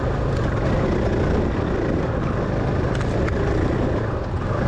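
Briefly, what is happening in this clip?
Enduro dirt bike engine running continuously under load.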